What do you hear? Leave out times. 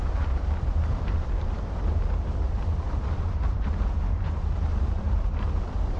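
Wind buffeting the microphone of a camera mounted on the roof of a moving car at highway speed: a loud, steady, deep rumble.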